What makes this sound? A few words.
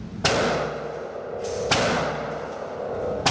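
handgun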